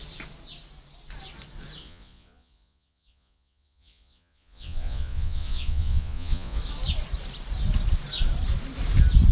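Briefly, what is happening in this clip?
Small birds chirping repeatedly, over a low, gusting rumble of wind on the microphone.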